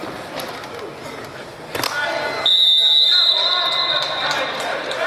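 A sports whistle blown in one long, steady blast of about two seconds, starting about two and a half seconds in and ending a football play. Players and onlookers talk in the background, and there is a single sharp smack just before the whistle.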